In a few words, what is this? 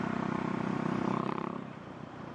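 scooter engine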